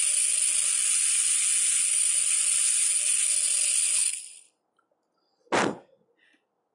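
High-speed dental air-turbine handpiece with a diamond bur running at full speed: a loud, steady, high-pitched whine with hiss. It stops just under four and a half seconds in and winds down quickly. About a second later comes one sharp click.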